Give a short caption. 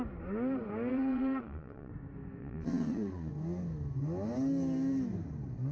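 Snowmobile engine revving up and down over and over as the sled is ridden.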